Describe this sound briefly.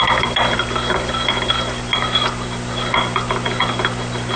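Porcelain pestle knocking and scraping in a porcelain mortar as honey bee abdomens and distilled water are crushed into a paste.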